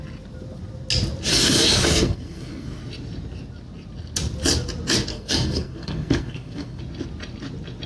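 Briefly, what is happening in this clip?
A person chewing and biting rice and chicken feet by hand.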